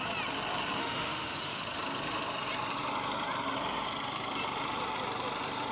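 Off-road jeep's engine running as the jeep wades through a shallow, muddy river, under a steady hiss of noise.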